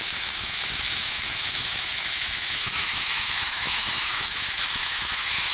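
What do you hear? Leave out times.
Beef steaks sizzling on a flat stone heated over a campfire: a steady high hiss.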